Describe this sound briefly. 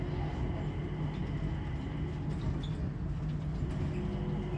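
Singapore airport Skytrain, a rubber-tyred automated people mover, running along its guideway, heard from inside the car.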